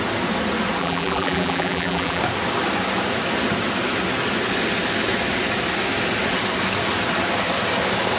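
Water pouring down a rocky waterfall, a steady, loud rushing.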